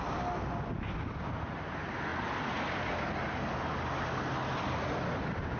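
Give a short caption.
Motorway traffic passing below: a steady rush of tyre and engine noise from trucks and cars.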